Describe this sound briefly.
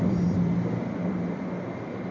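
Aircraft flying overhead: a steady low engine drone over a rushing noise.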